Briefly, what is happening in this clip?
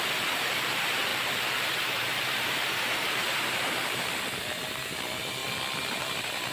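Two-stroke Stihl chainsaw running with its pitch rising and falling.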